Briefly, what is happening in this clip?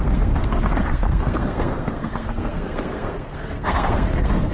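Wind rushing over the microphone and the rattle and knocking of a mountain bike ridden fast over rough trail, with many short clatters.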